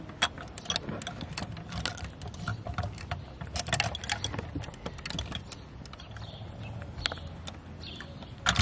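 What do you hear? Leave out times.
Clicks and clatter of a die-cast toy front loader garbage truck being worked by hand: its front forks lifting a toy dumpster and the dumpster's lid flipping open as it tips.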